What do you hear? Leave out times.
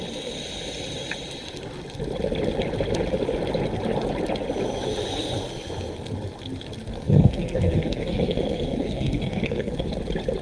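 Scuba diver breathing underwater: the hiss of each inhalation through the regulator alternates with gurgling rushes of exhaled bubbles, about four breaths in all.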